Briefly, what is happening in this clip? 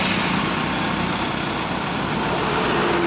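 Diesel engines of ACE hydra mobile cranes running steadily while lifting a loaded truck.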